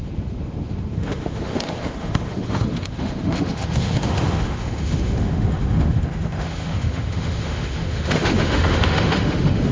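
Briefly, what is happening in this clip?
Wind buffeting the microphone with a low rumble during a ride up on a detachable high-speed quad chairlift.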